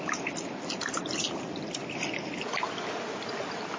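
Small splashes and drips of shallow seawater as foraged greens are rinsed in it by hand, over a steady hiss of surf.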